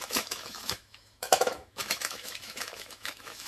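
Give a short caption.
Thin plastic snack packet of fried sorghum murukku crinkling and crackling as it is cut open and handled.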